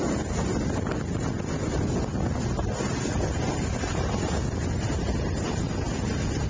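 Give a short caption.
Wind buffeting the microphone on a moving motorcycle: a loud, steady rush that covers the bike's road and engine sound.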